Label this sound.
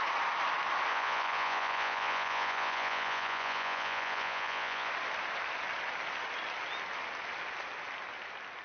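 applause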